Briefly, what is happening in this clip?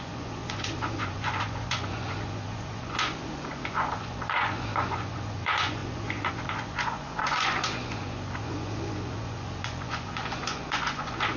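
Pieces of Lightning Ridge rough opal clicking and tapping against each other and the surface as fingers move them about, in irregular single taps and quick clusters. A steady low hum runs underneath.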